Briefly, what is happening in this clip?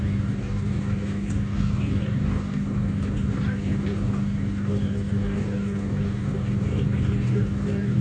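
Aquarium water bubbling and trickling from an air stone, a dense patter of small drips and crackles over a steady low hum.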